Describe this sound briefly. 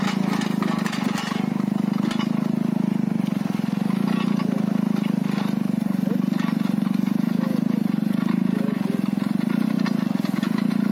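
Motorcycle engine running steadily under load, driving a rear-mounted rotary tiller, with irregular clatter from its iron tines and levelling blades working the soil.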